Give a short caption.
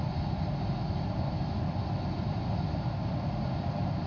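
Steady cabin noise of a Boeing 777-300ER in flight, heard from a window seat: the low drone of its GE90 engines mixed with rushing air along the fuselage, even and unbroken, with a faint steady whine above it.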